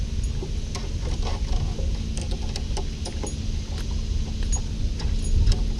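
Irregular light clicks and taps as a caught bass is handled and the lure unhooked from its mouth, over a steady low rumble and a faint steady hum.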